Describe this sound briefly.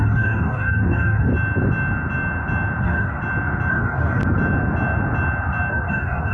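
Low rumble and wind-like noise from an approaching BNSF freight train, with a steady high tone throughout.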